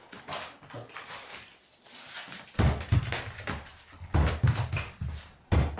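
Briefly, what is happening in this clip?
Lemon beagle panting as it plays, with the knocks and thuds of its paws and cabbages on a wooden floor and rug; a few sharp knocks stand out.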